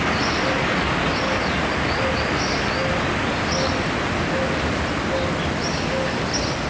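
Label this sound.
bird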